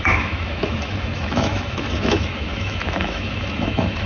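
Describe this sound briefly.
Metal slotted spoon scraping and stirring through thick hot jam in a stainless steel pot while the foam is skimmed off.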